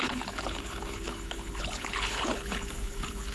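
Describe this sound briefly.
Shallow seawater sloshing and splashing as someone wades and works a scoop net, with scattered short splashes and knocks.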